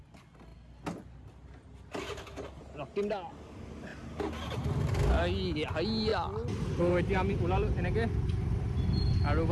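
A Honda motorcycle's engine starting and the bike moving off, with a low engine and road rumble that grows louder from about halfway in.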